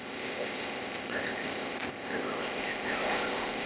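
Small scissors snipping the tied-off excess of a PVA solid bag: a couple of faint clicks, then one sharp snip about two seconds in.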